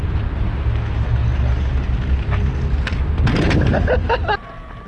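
Kick scooter ridden fast over paving: a low rumble of wheels and wind on the microphone, with a few clicks and a short voice about three and a half seconds in. The rumble cuts off suddenly near the end, leaving a quieter background with a faint steady tone.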